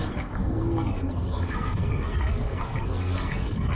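Light, scattered clicks and clinks of hands handling a spinning reel, its line and lure.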